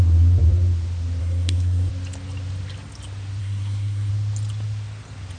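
A person chewing a mouthful of a grain-and-vegetable bowl, with small wet mouth clicks, over a steady low hum that drops away near the end.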